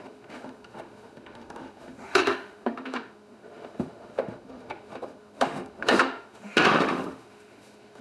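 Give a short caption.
A screwdriver driving screws by hand into the plastic console subwoofer enclosure of a Jeep Wrangler TJ, with irregular clicks, knocks and scrapes of the tool and the plastic housing.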